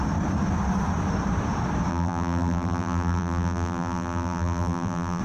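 Steady insect chorus, a continuous high trill like crickets, over a low background rumble.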